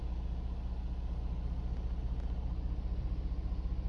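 Heavy-truck diesel engine of a 2016 Freightliner Cascadia idling, heard inside the cab: a steady low rumble with an even pulse.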